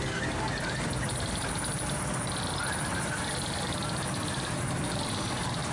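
Children's ride-on train running along its small steel track: a steady mechanical running noise with a low hum.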